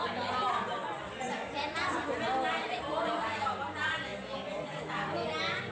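Many people talking at once, adults' and children's voices overlapping in a crowded room.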